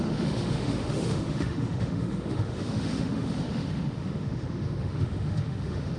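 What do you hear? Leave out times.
The diesel engine of a 'Thumper' diesel-electric multiple unit (English Electric 4SRKT) running under power as the train pulls away and gathers speed. A steady, heavy low drone.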